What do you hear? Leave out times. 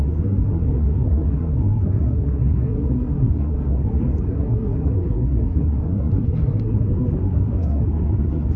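Steady cabin noise inside a Boeing 737 MAX 9 on its descent, heard from a window seat over the wing: a loud, even low rumble of the CFM LEAP-1B engines and airflow, with a steady hum running through it.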